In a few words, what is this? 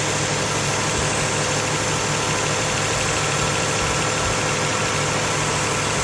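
car engine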